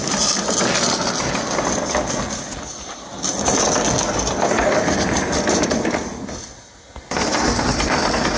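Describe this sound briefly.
1915 Bing S 2/6 gauge 1 live steam locomotive running on the track.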